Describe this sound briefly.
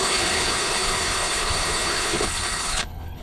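Cordless drill with a 1/8-inch bit boring a pilot hole into the fiberglass boat dash. A few quick trigger blips start it.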